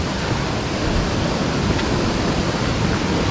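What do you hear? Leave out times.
Steady rush of a mountain stream's flowing water, growing a little louder.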